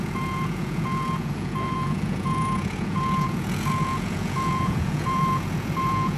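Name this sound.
truck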